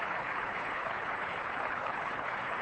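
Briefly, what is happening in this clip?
The last plucked tar notes die away.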